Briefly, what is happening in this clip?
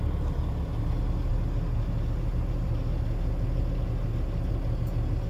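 Volvo semi truck's diesel engine running steadily under load, heard from inside the cab as a low, even drone.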